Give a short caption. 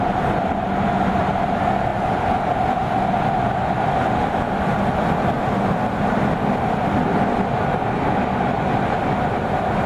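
Tokyu 5000 series electric train running through a subway tunnel, heard from inside the passenger car: a steady loud rumble of wheels and tunnel noise with a constant hum.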